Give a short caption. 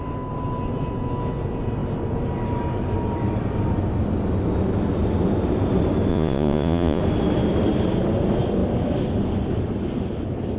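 Airbus A319 airliner landing and rolling out, its CFM56 jet engines heard as a thin whine that falls slightly in pitch, under a broad roar.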